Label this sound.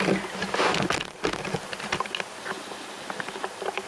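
pen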